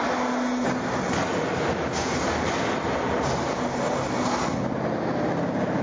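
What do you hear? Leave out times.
Concrete block vibropress running.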